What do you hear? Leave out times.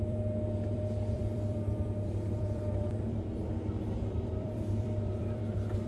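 Hitachi 470 excavator's diesel engine and hydraulics working under load, heard from inside the cab: a steady deep drone with a constant higher whine over it.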